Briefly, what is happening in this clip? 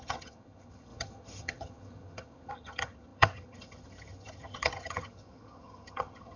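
Irregular small clicks and taps of a precision screwdriver working screws out of a laptop's bottom cover.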